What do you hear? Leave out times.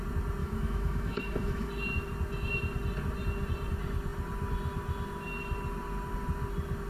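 Steady low background rumble and hum.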